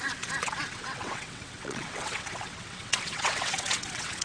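Water splashing and dripping as a cast net is hauled up out of shallow river water, loudest about three to four seconds in. A quick run of repeated bird calls ends in the first second.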